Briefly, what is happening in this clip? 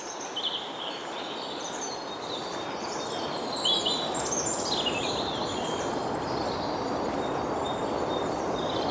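Woodland songbirds singing and calling, many short high chirps and trills overlapping, over a steady rushing background noise.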